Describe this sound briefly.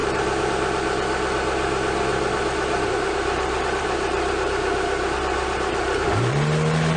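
High-mileage car engine idling steadily as it warms up from cold, heard close up under the open bonnet, with the pitch shifting slightly at a few cuts.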